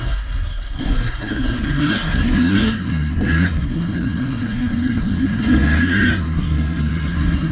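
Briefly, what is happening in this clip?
KTM dirt bike's single-cylinder engine pulling hard through the gears, its pitch rising with each run-up a few times over, with wind buffeting the helmet-mounted microphone. The engine is running a newly fitted cylinder head and a flashed ECU with the MX tune.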